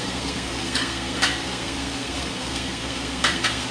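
Steady hum of electric floor fans running, with a few faint clicks scattered through.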